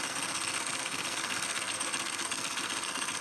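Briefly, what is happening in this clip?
Model rocker-beam Stirling engine running, its linkage and flywheel giving a fast, even mechanical clatter.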